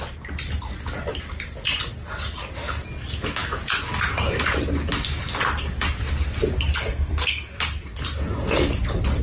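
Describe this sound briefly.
Eating at close range: chewing, smacking and slurping, with wooden spoons clicking and scraping against a metal frying pan and bowls of fried rice and soup. Many short clicks and wet smacks are scattered throughout, over a low steady hum.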